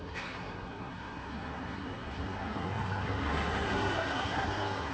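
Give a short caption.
A motor vehicle on the street approaching and passing close by.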